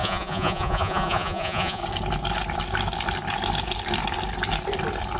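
Thick coconut-milk crab sauce, thickened with cornstarch, bubbling steadily at a simmer in the pan, with a dense run of small pops and crackles.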